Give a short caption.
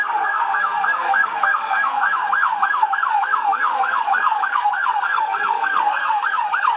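Loud police vehicle siren in yelp mode.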